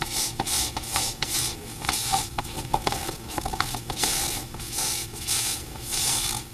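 Wooden craft stick scraping thick acrylic paint out of a plastic cup, an irregular run of scratchy strokes, over a steady low electrical hum.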